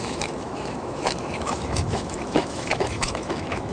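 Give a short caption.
Crispy Nene Chicken fried chicken being bitten and chewed close to the microphone: the batter crunches in many sharp, irregular cracks.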